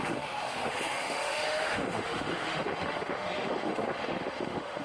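Small Fiat hatchback engines, a Seicento 1.1 MPI and a Cinquecento, revving hard as the cars accelerate away down a drag strip. The engine pitch drops at an upshift right at the start, then climbs again. The engines fade into wind buffeting the microphone.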